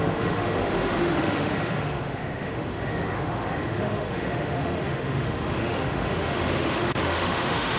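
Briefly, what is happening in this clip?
City street traffic noise.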